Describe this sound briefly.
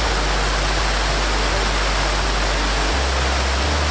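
Waterfall cascading down rock ledges: a steady, even rush of falling water, with a low deep tone underneath that shifts pitch a few times.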